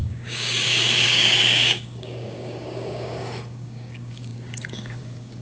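A vaper drawing on a dripping atomizer (RDA) built with fused Clapton coils: a hissing inhale through the device lasting about a second and a half, followed by a softer, lower breath as the vapor is exhaled.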